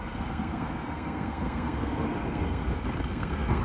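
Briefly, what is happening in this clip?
Heavy diesel trucks labouring up a steep grade, engines running under load.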